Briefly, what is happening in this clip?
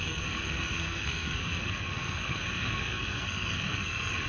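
Suzuki Bandit 1250S motorcycle being ridden on the road: steady wind rush and road noise over the running engine.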